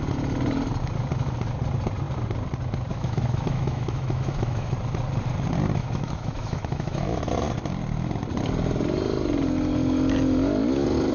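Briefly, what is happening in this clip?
Enduro motorcycle engine being ridden, its pitch repeatedly rising and falling with the throttle.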